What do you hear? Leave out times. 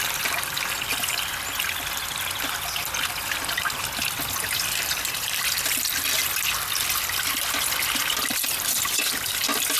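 Water from a garden hose running through a small gold centrifuge and trickling out of its spout into a gold pan, rinsing fine gold out of the machine's base trap.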